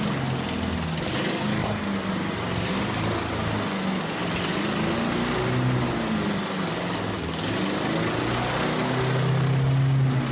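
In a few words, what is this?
lawn mower engine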